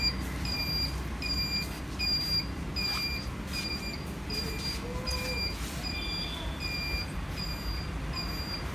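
Turn-indicator buzzer of a 200cc GY6 quad bike beeping steadily, about three short beeps every two seconds, as all four indicators flash in parking-light (hazard) mode.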